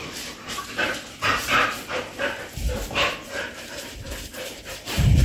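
A dog panting close by in short breathy puffs, about two a second, with a louder low muffled rumble near the end.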